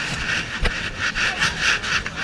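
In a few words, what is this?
dog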